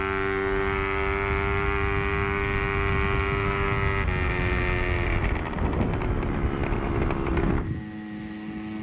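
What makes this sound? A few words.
scooter engine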